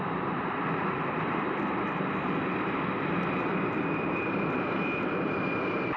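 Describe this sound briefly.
Four turbofan engines of a C-17 Globemaster III flying overhead: a steady, loud jet rush with a high whine that slides slightly lower.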